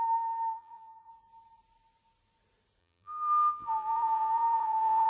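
A woman whistling long, steady held notes. One note fades out about half a second in. After a short silence, a brief higher note comes, then a click, then another long lower note that holds.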